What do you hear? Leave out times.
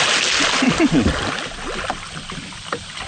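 Splash of a person jumping into calm sea from the side of a jet ski.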